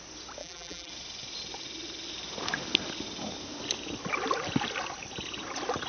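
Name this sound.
wading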